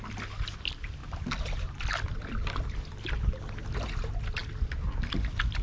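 Kayak paddling: carbon paddle blades dipping and dripping in the water, a run of small irregular splashes and trickles over a low steady rumble.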